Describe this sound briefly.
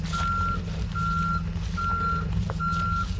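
1969 International Harvester Loadstar 1700 truck's engine running.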